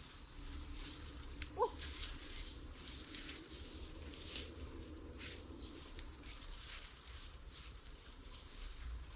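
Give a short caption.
Forest insects shrilling in a steady, high-pitched drone.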